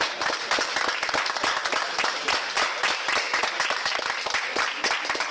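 A small crowd of spectators applauding: dense, steady hand-clapping that stops near the end.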